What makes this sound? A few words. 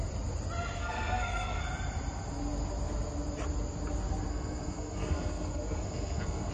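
rooster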